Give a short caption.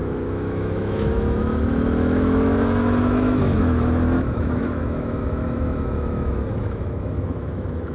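Yamaha Ténéré 700's parallel-twin engine running as the motorcycle accelerates on a gravel road.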